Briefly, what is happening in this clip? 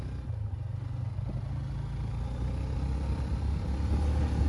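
Motorcycle engine running under way, with a low rumble.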